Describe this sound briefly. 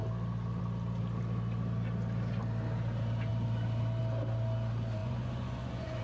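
JCB 3DX backhoe loader's 49 hp diesel engine running with a steady hum, growing gradually louder as the machine comes closer.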